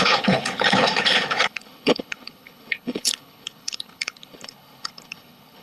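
Hands handling a laptop hard drive and its metal mounting plate: scraping and clicking for about two seconds, then only scattered light metallic clicks.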